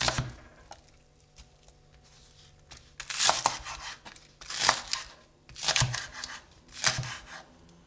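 Ceramic knife slicing through onion and green onion leaves onto a wooden cutting board: a few cuts just after the start, a pause, then short bursts of cutting about once a second from about two and a half seconds in.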